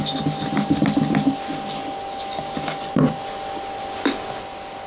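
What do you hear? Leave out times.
Silicone spatula stirring and scraping in a small glass bowl of batter, with quick light taps on the glass.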